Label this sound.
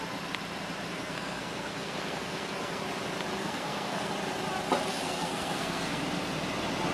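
motor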